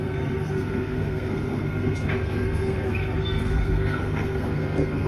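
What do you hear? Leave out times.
Steady low hum with a few faint ticks.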